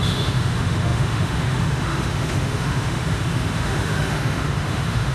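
Steady low rumble of street traffic, with motorbikes passing on a busy city street.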